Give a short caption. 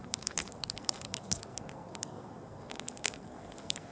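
ASMR scratching and crinkling on an unseen object.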